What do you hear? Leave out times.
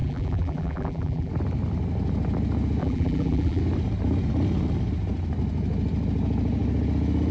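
Harley-Davidson Dyna Super Glide Custom's S&S 107 cubic inch V-twin, through a Vance & Hines 2-into-1 exhaust, accelerating through the gears.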